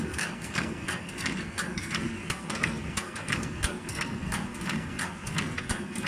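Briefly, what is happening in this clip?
CNC steel wire straightening and cutting machine running: its belt-driven straightening rotor and feed make a continuous mechanical sound.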